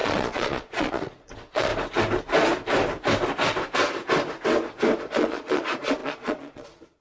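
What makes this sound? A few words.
scraping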